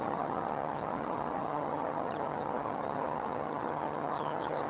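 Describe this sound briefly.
Steady outdoor background noise.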